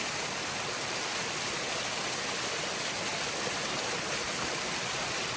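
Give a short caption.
Water rushing steadily through a breach in a beaver dam, pouring and churning down a small channel as the flooded forest drains.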